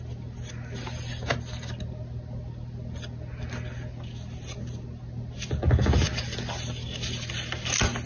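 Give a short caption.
A small folded paper zine being handled.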